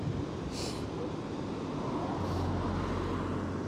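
Steady rushing noise of water pouring through a river weir's sluice gates, with a brief hiss about a second in and a low hum swelling in the second half.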